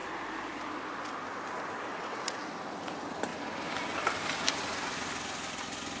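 Steady outdoor background hiss with a few faint, sharp clicks near the middle.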